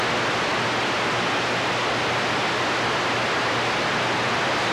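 Steady static hiss from a CB radio's speaker on receive, with no station coming through, and a low hum under it.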